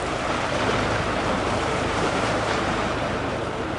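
A passing powerboat's engines running at cruising speed, with the rush and splash of its hull wake through the water in a steady wash of noise over a low engine hum.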